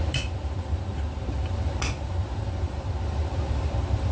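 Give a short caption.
Wooden rolling pin working dough on a floured wooden board.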